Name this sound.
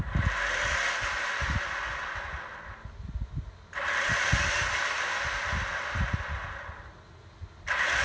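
RC truck motor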